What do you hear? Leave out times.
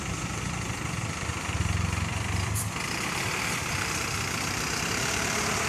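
City buses' diesel engines running and idling close by, with passing traffic.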